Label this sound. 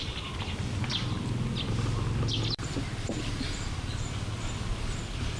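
animal calls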